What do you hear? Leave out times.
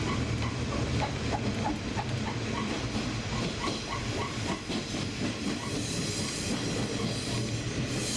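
Diesel train pulling away from a station.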